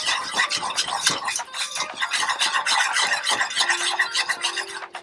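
Wire whisk beating fast and continuously in a metal saucepan, working flour into hot gravy so it does not clump.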